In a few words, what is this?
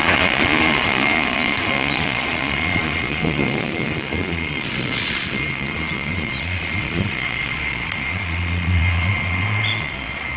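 train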